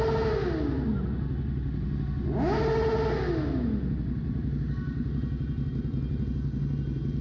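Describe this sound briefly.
Dense motorbike traffic running with a steady low engine hum.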